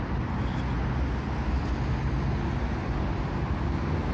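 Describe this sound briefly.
Steady road traffic noise from a busy main road.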